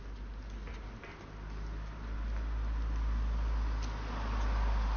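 A car driving along the street: a low engine rumble that swells from about one and a half seconds in, with tyre noise rising near the end.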